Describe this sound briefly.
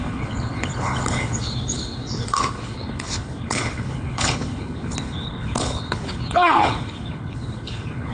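Pickleball rally.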